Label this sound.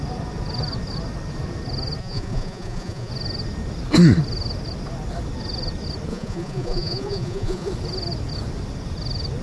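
insects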